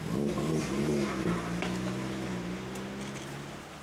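A motor vehicle's engine revs briefly, rising and falling in pitch, then holds a steady note that slowly fades. A single sharp click sounds about halfway through.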